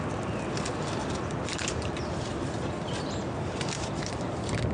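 Steady outdoor background noise with a few brief, sharp, high-pitched ticks, the loudest cluster a little under two seconds in.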